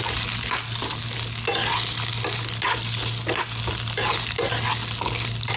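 Cut okra sizzling in coconut oil in a non-stick pan while a steel spoon stirs it, scraping and clicking against the pan at irregular moments. The okra is being lightly sautéed, not browned. A steady low hum runs underneath.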